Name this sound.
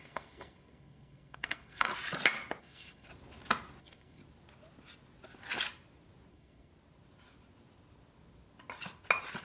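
belt grinder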